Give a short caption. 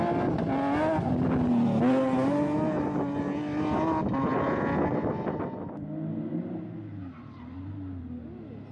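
A rally car at full throttle passes on a loose-surface stage.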